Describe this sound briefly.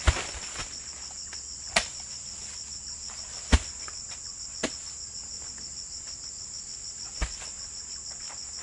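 Steady high-pitched insect drone, with scattered sharp knocks and cracks from a long-poled oil palm harvesting sickle being worked against the palm's fronds and fruit bunch.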